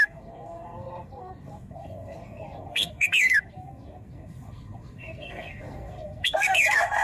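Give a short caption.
Red-whiskered bulbul calling.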